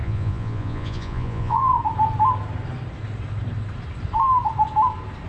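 Crossbred zebra dove (perkutut) cooing two phrases about two and a half seconds apart, each a higher opening note followed by a quick run of shorter, lower notes.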